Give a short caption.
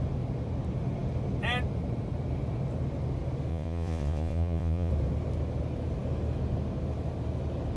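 Steady low rumble of engine and tyre noise inside a vehicle's cab cruising at highway speed.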